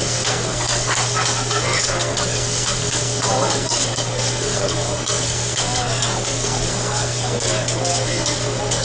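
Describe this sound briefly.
Hibachi chef's metal spatula and fork scraping and clacking on a steel teppanyaki griddle as fried rice is tossed and chopped, in a rapid irregular clatter over the steady sizzle of the rice frying. A steady low hum runs underneath.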